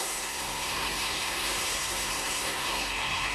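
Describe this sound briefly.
Electric bench grinder running with a wire brush wheel scrubbing rust off a steel knife blade; the grinding hiss comes and goes as the blade is pressed on and lifted off.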